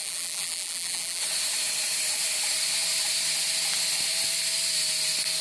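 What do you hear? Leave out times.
Steady hiss of compressed air escaping from the air-bearing machine's air supply.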